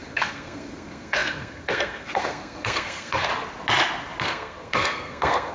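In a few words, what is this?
felling tool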